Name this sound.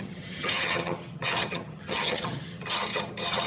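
ratchet wrench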